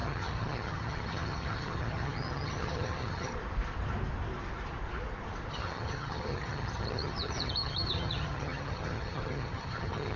Teatralna, Gorzów Wielkopolski, Polska - Little stream near the Warta river
Little stream near the Warta river.